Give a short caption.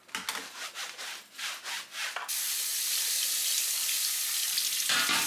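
Rubbing and knocking as a metal mesh range-hood filter is handled and scrubbed in a sink.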